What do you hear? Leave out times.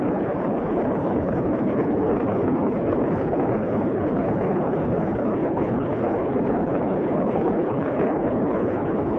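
Tiger Moth biplane in flight, heard from its open cockpit: steady engine and propeller drone mixed with rushing wind.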